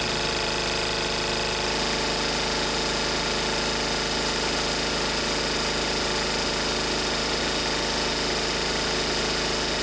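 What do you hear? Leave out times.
A 1994 Lister Petter AD1 single-cylinder air-cooled diesel generator set running steadily at its governed 3000 rpm.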